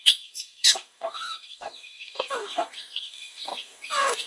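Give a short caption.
Baby chick peeping.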